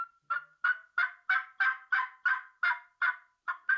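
Diaphragm turkey mouth call yelping like a hen: an even series of short yelps, about three a second.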